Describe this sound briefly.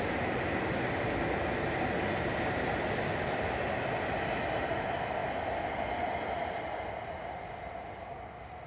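E5 series Shinkansen train departing the station and passing along the platform: a steady rush of wheel and running noise with a hum that rises slightly in pitch as it gains speed.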